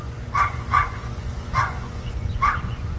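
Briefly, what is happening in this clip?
A dog barking repeatedly: about nine short barks, some in quick pairs, over a steady low rumble.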